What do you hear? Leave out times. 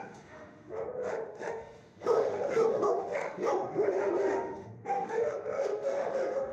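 Dogs in shelter kennels barking almost without a break. The barks overlap.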